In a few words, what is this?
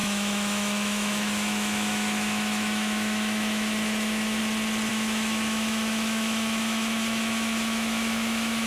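race car engine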